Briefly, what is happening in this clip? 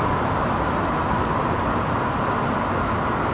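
Road traffic passing on the street, a steady rush of tyre and engine noise that slowly eases off.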